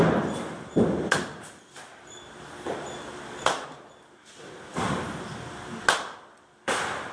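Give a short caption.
Baseball bat striking balls in a batting cage.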